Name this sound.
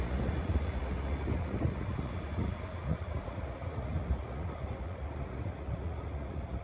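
diesel locomotive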